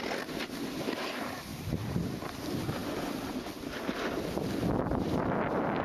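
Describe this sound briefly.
Wind buffeting the camera microphone while moving down a ski slope, with the hiss and scrape of sliding on snow underneath.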